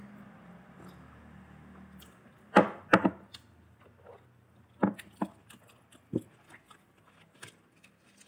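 Crunchy bites of crispy fried chicken, close and sharp: a loud cluster of crunches about two and a half seconds in, a few more a couple of seconds later, then fainter ones.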